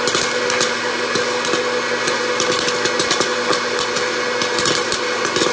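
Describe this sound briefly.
Hot-air popcorn popper running with a steady fan hum.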